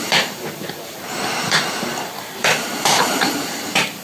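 A six-month-old baby making short, sharp mouth and breath sounds, four in all, while his hands are at his mouth.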